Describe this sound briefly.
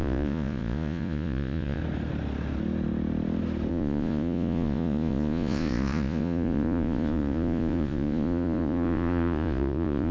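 Dirt bike engine, heard from on board, revving up and down as the rider works the throttle along a wooded trail.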